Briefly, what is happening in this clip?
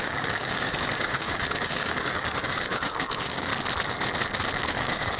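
The 2200 kV brushless motor and propeller of a homemade foam flying wing whining at a steady pitch over a loud rushing noise as the wing moves along asphalt at ground level.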